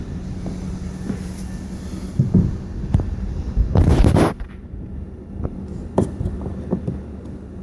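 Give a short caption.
Handling noise: scattered knocks and clicks and two short bursts of rubbing or scraping as hands and the camera move over the kayak's hard plastic hull and fittings, over a low steady hum.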